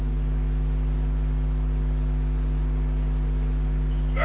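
Steady low electrical hum, pitched at the mains frequency with a stack of overtones. A brief, higher-pitched sound is heard near the end.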